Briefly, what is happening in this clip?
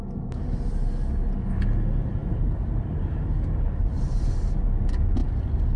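Car engine idling, heard from inside the cabin while the car waits at a red light.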